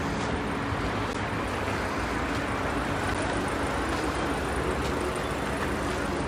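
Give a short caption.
Steady city street traffic noise.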